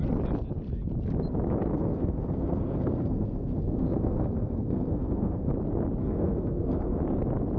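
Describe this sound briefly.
Steady wind noise on the microphone over choppy water around a small fishing boat.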